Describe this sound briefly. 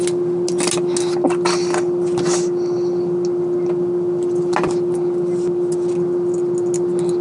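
Small plastic model parts and tools clicking and tapping as they are handled and set down on a cutting mat.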